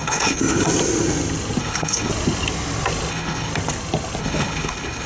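Light clicks and taps of hands handling a bicycle handlebar bag on its handlebar mount. A brief rustle and cluster of clicks comes about half a second in, then scattered single ticks.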